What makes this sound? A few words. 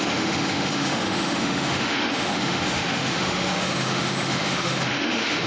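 drag car engine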